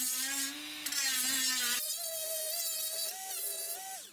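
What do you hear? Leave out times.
Small cordless power tool spinning an abrasive pad against an aluminium radiator end tank, scrubbing its coating down to clean metal ready for welding. The motor whine shifts with pressure.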